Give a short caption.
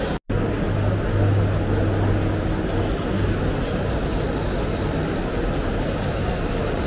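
Steady background noise of a busy exhibition hall.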